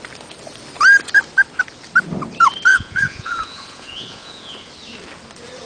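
Puppy yipping: a quick run of about ten short, high-pitched yips, starting a little over half a second in and lasting about two and a half seconds.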